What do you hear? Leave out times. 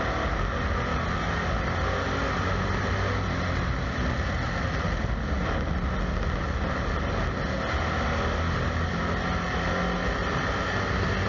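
Stock car's engine running hard at racing speed, heard from on board the car: a loud, steady engine note that rises and falls a little through the turns.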